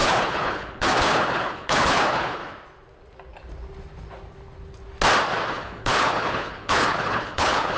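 Pistol shots: eight loud reports in two strings of four, about a second apart, with a pause of about three seconds between the strings. Each shot rings out in a short echoing tail.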